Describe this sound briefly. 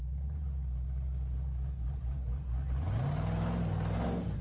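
Tube-chassis rock buggy's engine revving hard in repeated rising and falling bursts as it claws up a wet rock ledge.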